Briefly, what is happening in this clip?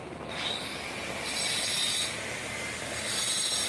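Steady heavy rain.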